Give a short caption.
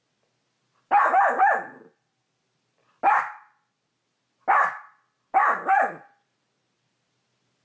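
A maltipoo, a small dog, barking sharply at its own reflection in a mirror: about twenty short separate barks at irregular intervals, some in quick pairs.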